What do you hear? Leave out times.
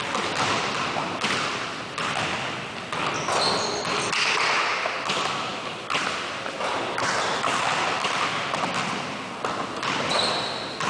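Basketball bouncing and thudding on a hardwood gym floor during one-on-one play.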